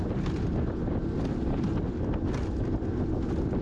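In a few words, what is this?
boat motor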